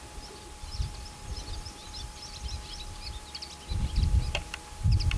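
Corn crake calling: a quiet run of short, dry rasping strokes. About three and a half seconds in, low rumbles and a couple of clicks on the microphone take over and are the loudest sound.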